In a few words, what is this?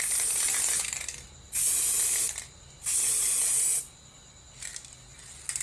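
spray paint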